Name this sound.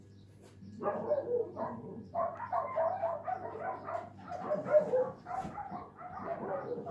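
dog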